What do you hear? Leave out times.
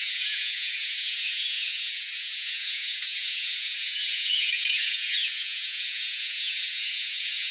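Steady high-pitched chirring of insects, with a few sharp clinks of metal camp cookware being handled.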